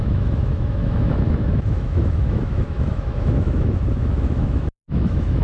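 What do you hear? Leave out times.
Heavy wind rushing over the microphone of a Kawasaki KLR 650 at road speed, with the bike's single-cylinder engine running steadily underneath.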